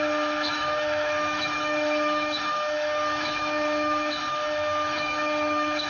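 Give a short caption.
IR2030 CNC router spindle running a 12 mm ball-nose bit as it carves a relief into pine: a steady high whine over the hiss of the bit cutting the wood.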